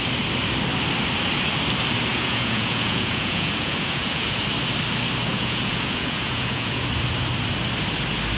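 Steady urban background noise: a constant, even hiss of distant traffic with a low hum underneath that grows a little stronger over the last few seconds.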